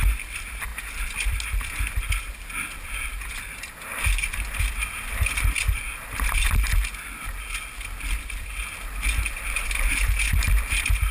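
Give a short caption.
Downhill mountain bike riding fast over a rough rocky trail: wind rumbling on the camera microphone, tyres rolling over dirt and rock, and the bike rattling with frequent sharp knocks as it hits rocks and drops.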